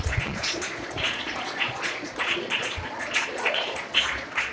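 Light, scattered hand-clapping from a small audience, irregular claps throughout.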